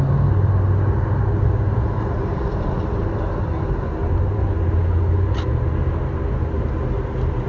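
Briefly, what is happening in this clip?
Low, steady rumble of car engines running.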